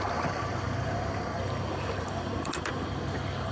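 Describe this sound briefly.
Steady low hum and wash of a fishing boat on the water.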